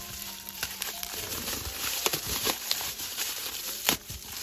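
Plastic bubble wrap crinkling and rustling as hands pull and work it loose from a taped package, with a few sharper crackles.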